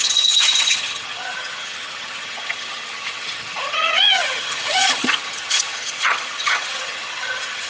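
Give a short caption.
Kittens play-fighting.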